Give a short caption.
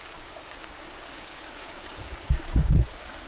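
Steady rushing of a jungle stream.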